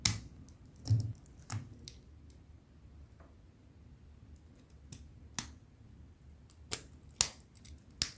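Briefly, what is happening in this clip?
LEGO Technic plastic beams, pins and a wheel being handled and pressed together by hand: scattered sharp clicks and knocks.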